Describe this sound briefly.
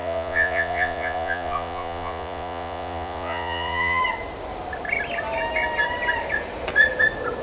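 Bald eagles calling in bursts of quick, high, stuttering chattering and piping notes, over a steady tone that slowly rises and falls.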